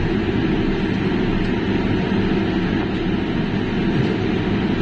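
A steady low rumble of noise with no distinct events in it.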